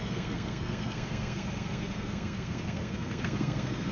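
Outboard motor of an inflatable dinghy running steadily, pushing the boat slowly along.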